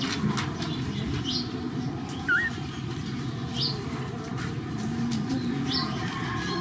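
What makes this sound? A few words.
animal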